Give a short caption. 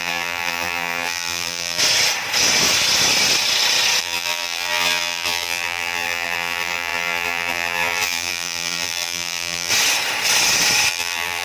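Bench-mounted circular saw ripping wooden boards lengthwise. It runs steadily, and the sound grows louder and harsher each time a board is pushed through the blade: several cuts in a row, with lighter running in between.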